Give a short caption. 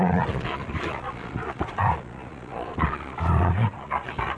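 Two young Kangal shepherd dogs play-fighting.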